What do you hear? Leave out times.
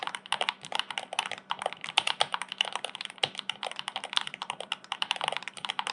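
Continuous typing on an AM Hatsu split ergonomic mechanical keyboard with stock Icy Silver switches and Angry Miao Glacier keycaps: a dense run of keystroke clacks.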